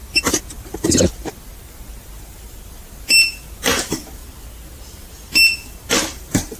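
Cheap battery spot welder firing pulses through a handheld pen electrode onto 0.4 mm nickel strip: three short beeps, each followed about half a second later by the sharp snap of a weld, with a few faint clicks between.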